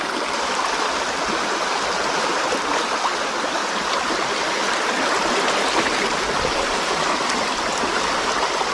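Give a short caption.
Shallow river rushing steadily over a gravel riffle.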